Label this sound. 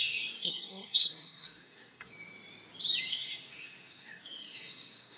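bird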